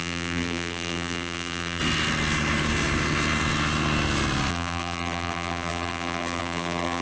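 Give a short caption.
Motor paraglider's engine and propeller running steadily in flight, its pitch wavering.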